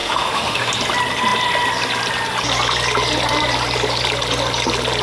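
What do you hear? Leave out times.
Water pouring from a pipe into a fish tank, a steady trickling splash.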